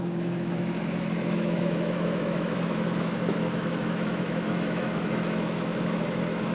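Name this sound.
hum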